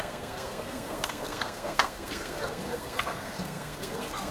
Tokyo, Uedo Park - evening picnic
big picnic in the park, people gathering all over the place, huge crowd moving around the park, grilling, eating, drinking, having fun, reflecting on blooming sakura trees - the japanese way.
北葛飾郡, 日本, 28 March 2013